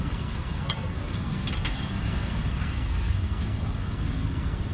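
Street-market background noise: a steady low rumble with faint voices and a few light clicks in the first couple of seconds.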